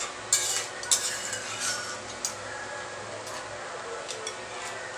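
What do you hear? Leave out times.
A steel spatula stirring a watery crab curry in a metal kadai, scraping and clinking against the pan at irregular intervals.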